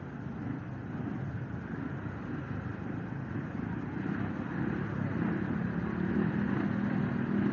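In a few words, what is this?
speedway motorcycle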